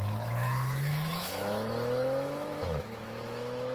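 Car engine accelerating hard, its pitch climbing steadily, dropping briefly at an upshift about two and a half seconds in, then climbing again.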